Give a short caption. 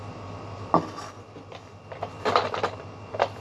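Small objects being handled and set down on a wooden tabletop: scattered clicks and knocks.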